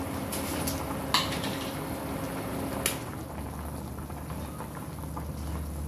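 Pot of chicken and pickled mustard greens soup boiling with a steady bubbling, and a few short sharp clicks now and then.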